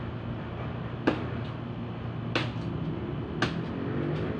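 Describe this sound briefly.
Bolo (itak) chopping into a tree branch.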